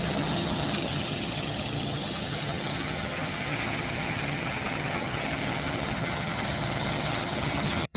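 Sea surf breaking and washing over rocks at the foot of a cliff: a steady rush of churning water, cutting out for a split second near the end.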